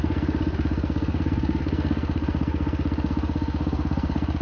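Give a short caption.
Dirt bike engine idling steadily, with no revving.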